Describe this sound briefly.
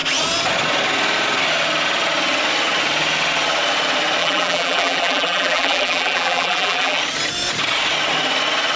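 Power drill running a hole saw through the doghouse wall: a couple of short trigger pulls.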